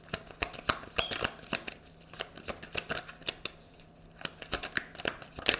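A deck of tarot cards being shuffled by hand: a run of quick, irregular card slaps and flicks, loudest just before the end.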